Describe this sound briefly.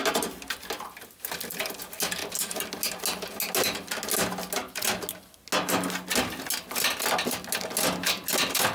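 Hand screwdriver backing screws out of a gas furnace's sheet-metal panel: scattered clicks and knocks.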